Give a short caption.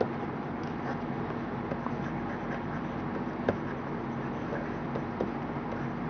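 Stylus writing on a tablet screen: faint, irregular small taps and scratches over a steady low hum.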